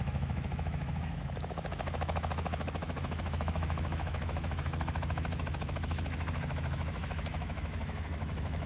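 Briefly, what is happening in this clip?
Helicopter running close by: a fast, steady chop of the rotor blades over a continuous low engine drone.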